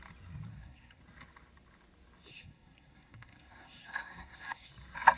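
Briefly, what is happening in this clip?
Dachshund digging in loose soil: irregular bouts of paws scraping and flinging dirt.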